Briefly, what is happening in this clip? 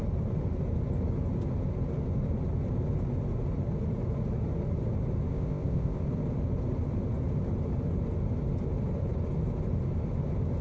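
Airliner cabin noise in flight: a steady, low rumble that does not change.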